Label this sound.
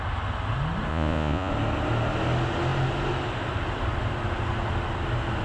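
car engine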